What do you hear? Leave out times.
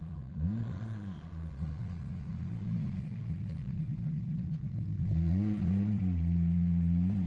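Nissan Skyline R32 GT-R's twin-turbo RB26 straight-six running while the car is driven in slowly. The revs rise and fall again and again under light throttle.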